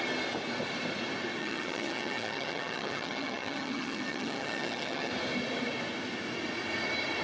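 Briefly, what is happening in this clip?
DB Class 101 electric locomotive hauling an Intercity train approaches and passes close by.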